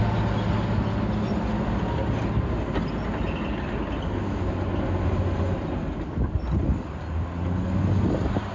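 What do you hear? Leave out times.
Heavy diesel engines of bulldozers and a dump truck running under load, the engine note shifting up and down several times as they work.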